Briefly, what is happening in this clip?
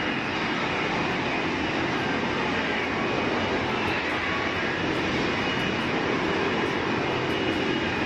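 F-35B jet fighter hovering in a vertical-lift display: steady, loud jet noise with a high whine running through it, holding level the whole time.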